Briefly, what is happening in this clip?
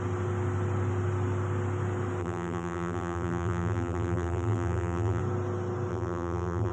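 Steady machinery hum of a ship's machinery space, a low drone with a faint steady tone and even hiss over it. No wrench clicks stand out.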